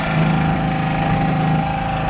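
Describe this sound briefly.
An engine on the boat running steadily at an even speed, a constant drone with a steady higher hum over it.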